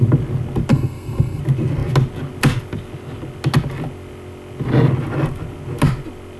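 Clicks, taps and a short rustle of CD box set packaging being handled and opened to get at a disc, ending with one sharp click about five and a half seconds in.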